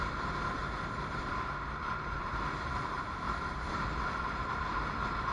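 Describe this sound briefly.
Can-Am Outlander Max ATV running steadily while driving over dune sand, with wind buffeting the microphone.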